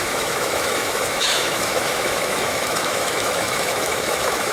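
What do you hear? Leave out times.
Steady rush of flowing water.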